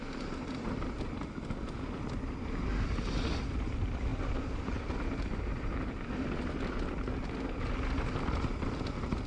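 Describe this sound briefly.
Mountain bike riding down a dirt trail.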